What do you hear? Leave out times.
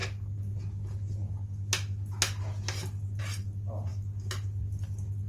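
Scattered light clicks and knocks of food and a utensil being handled in a cooking pot, over a steady low hum.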